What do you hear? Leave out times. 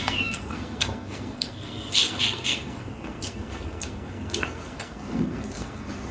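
Close-up mouth sounds of eating.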